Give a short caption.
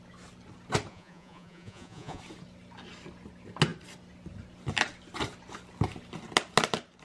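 Scissors cutting through packing tape on a cardboard box, with the box being handled. Scattered sharp snips, clicks and scrapes follow a rustling start, over a faint steady low hum.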